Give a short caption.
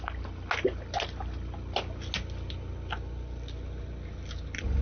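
A car's tyre rolls slowly over small plastic toys and containers on concrete, crushing them. A low steady rumble from the car runs under sharp cracks and crunches as the plastic breaks.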